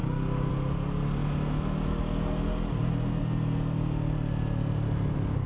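Yamaha R3's 321 cc parallel-twin engine running steadily under way, its note dipping briefly about halfway through.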